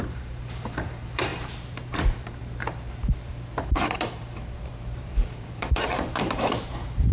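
Scattered sharp clicks and knocks of a roof rack crossbar being worked loose and lifted off the roof rail, with a few low thumps near the end, over a faint steady low hum.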